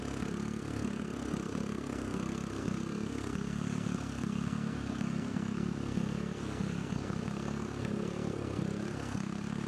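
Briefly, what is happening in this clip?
Riding lawn mower engine running hard while the mower is driven through a course, its pitch rising and falling as the throttle and load change.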